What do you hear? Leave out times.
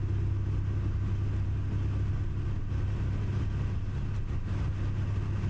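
Bus engine and road noise heard from inside the passenger cabin.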